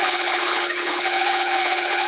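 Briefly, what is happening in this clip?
Angle grinder with a wood carving disc running steadily, cutting into walnut as it is worked across the hollow of a dough bowl, the motor's whine under a dense scraping of the wood.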